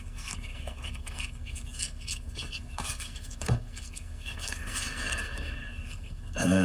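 Trading cards being handled and flipped through: soft rustling and light clicks, with one sharper click about halfway. Near the end comes a short, louder vocal sound from the person handling them.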